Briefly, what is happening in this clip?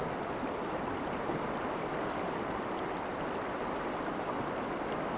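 Shallow river water flowing over and around rocks in a riffle, a steady, even rush of water.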